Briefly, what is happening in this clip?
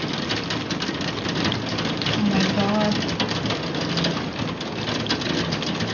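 Heavy rain pouring down steadily, a dense, even rush of countless drops striking surfaces.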